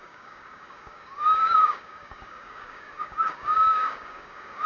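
Rafters' high-pitched whooping yells as the raft hits white-water rapids: three short calls, each rising and falling, about one and a half, three and a half and four and a half seconds in, over a faint rush of water.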